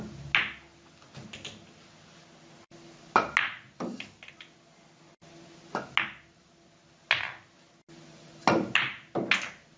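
Pool balls clicking during play: the cue tip striking the cue ball, balls colliding and knocking against cushions and into pockets, heard as a series of sharp clicks and knocks, some in quick pairs. A low steady hum runs underneath.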